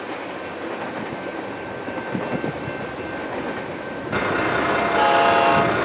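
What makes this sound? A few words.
train horn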